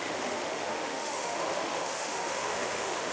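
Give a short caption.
Freight train cars rolling past close by: a loud, steady rumble and clatter of steel wheels on the rails.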